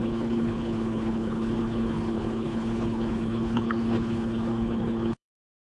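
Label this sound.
machine hum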